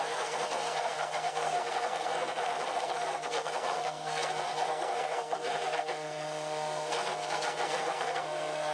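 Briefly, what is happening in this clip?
KitchenAid 2-speed immersion hand blender running steadily on speed 2, its blade held still at the bottom of the container as egg and oil emulsify into mayonnaise.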